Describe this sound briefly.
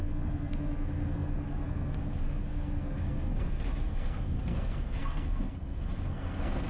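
ADL Enviro400 double-decker bus under way: a steady low engine and drivetrain rumble, with a whine that drifts slowly in pitch as the bus changes speed.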